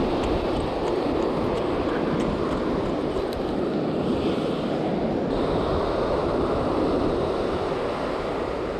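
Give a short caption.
Ocean surf breaking and washing up a sandy beach, swelling and easing in long surges, with wind buffeting the microphone.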